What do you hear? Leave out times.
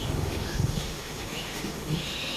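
Lioness giving a few low grunts.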